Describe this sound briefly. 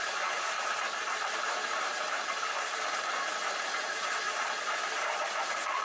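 A lathe-driven machine reamer cutting a bore in a metal block: a steady hissing scrape of the flutes shaving metal.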